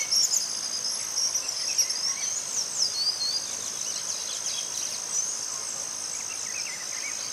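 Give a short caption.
Natural ambience.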